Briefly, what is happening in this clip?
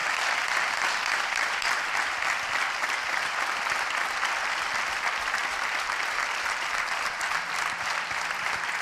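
Theatre audience applauding.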